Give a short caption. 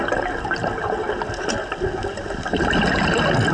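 Scuba regulator exhaust bubbles heard underwater.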